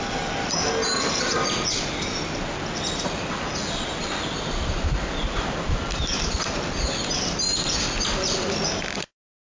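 Outdoor background noise with scattered short bird chirps and a few low thumps around the middle; the sound cuts off suddenly near the end.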